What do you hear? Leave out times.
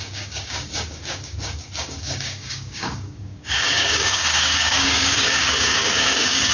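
Badger-hair shaving brush building lather on a face with quick, quiet rubbing strokes.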